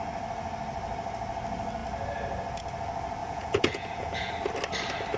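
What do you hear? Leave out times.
Metal hand tools clicking against the valve springs and cylinder head of a Ford 4.6L engine during valve seal work.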